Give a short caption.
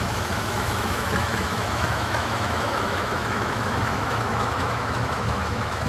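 OO gauge model locomotive hauling coaches along the layout track.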